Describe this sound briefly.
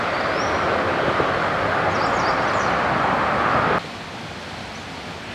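Birds calling.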